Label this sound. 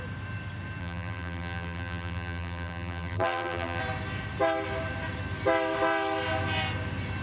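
freight train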